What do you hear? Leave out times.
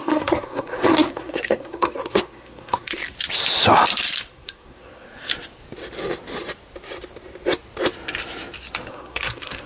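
A utility knife cutting open a clear plastic drink bottle: a long run of quick crackles, clicks and scrapes as the blade works through the plastic and the bottle flexes.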